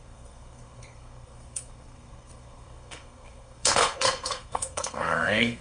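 Small hard objects handled on a table: a couple of faint ticks, then about four seconds in a quick run of sharp clicks and knocks, followed near the end by a short sound that rises in pitch.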